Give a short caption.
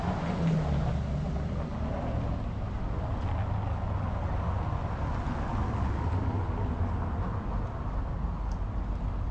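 Street traffic: a steady low rumble of motor vehicles on a city street.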